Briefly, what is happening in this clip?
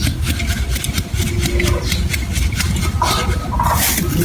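Gram flour being sifted through a round tin mesh sieve by hand: rapid small taps and rattles as the sieve is shaken.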